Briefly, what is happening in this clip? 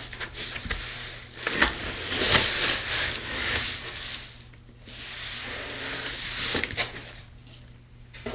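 Packaging being handled in a cardboard box: foam inserts and plastic-bagged parts rustling and scraping, with scattered clicks and knocks.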